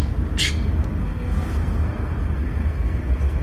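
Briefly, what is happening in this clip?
Steady low rumble of distant city traffic.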